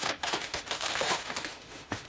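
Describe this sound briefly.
Clear plastic wrap and packing tape on a cardboard box crinkling and tearing as the box is cut open with scissors.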